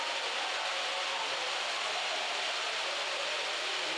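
Steady, even rushing noise at a constant level, with no rhythm or pitch changes.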